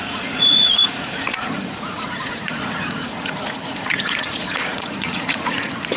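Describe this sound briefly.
A flock of waterfowl calling.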